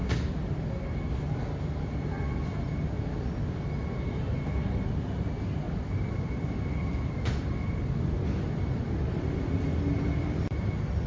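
Steady low mechanical rumble with a faint, steady high whine, broken by two sharp clicks, one just after the start and one about two-thirds of the way through.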